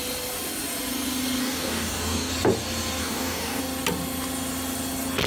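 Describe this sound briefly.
Ford F-550's 6.7 Power Stroke diesel running steadily after starting.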